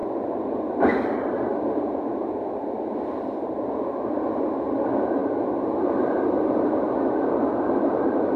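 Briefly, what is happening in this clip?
Steady rush of wind over the open sea, heard from high up on a cruise ship.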